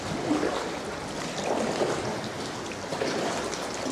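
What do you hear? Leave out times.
Water sloshing and trickling around a sea kayak as it is paddled through a sea cave.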